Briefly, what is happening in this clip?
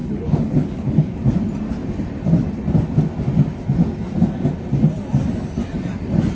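Passenger train coaches rolling past a platform, with a steady rumble and wheels knocking over the rail joints in a running clickety-clack.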